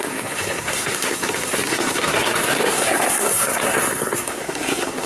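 Stroller wheels and footsteps crunching over dry leaves and twigs on a dirt trail: a dense crackle that swells as they pass close by, with a sharp snap about three and a half seconds in, then eases off.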